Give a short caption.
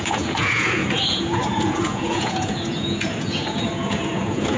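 House crows calling around their food.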